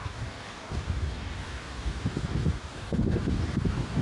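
Wind buffeting the microphone in irregular low gusts, strongest about three seconds in.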